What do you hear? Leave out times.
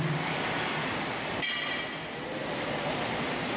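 Electric coil-transfer trolley loaded with a steel coil, its drive unit running steadily as it rolls across a concrete floor.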